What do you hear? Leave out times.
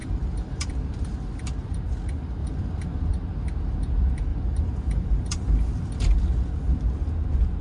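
Road and engine noise heard from inside a moving car's cabin: a steady low rumble.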